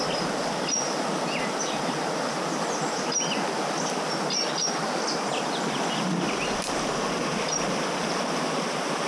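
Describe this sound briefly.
Steady rush of a small creek's running water, with many short bird chirps throughout and a few short clicks.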